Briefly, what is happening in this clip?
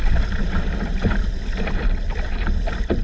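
Water rushing and splashing along the hull of a small fibreglass racing dinghy sailing at speed, mixed with heavy wind buffeting on the microphone that makes a loud low rumble.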